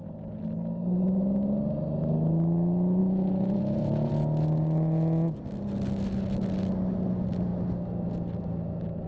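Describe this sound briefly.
Yamaha Tracer motorcycle engine running at cruise with wind rushing over the onboard microphone.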